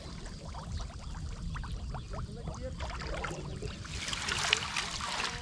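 Water splashing and trickling amid small knocks, with a louder rush of splashing from about three and a half seconds in.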